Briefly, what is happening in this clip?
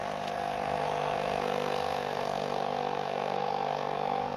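Electric palm massager's motor running with a steady buzzing hum while it is pressed against a cat's fur.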